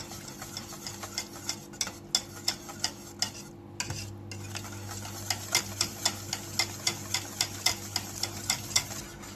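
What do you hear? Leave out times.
Wire whisk beating butter into thick warm custard in a stainless-steel pot.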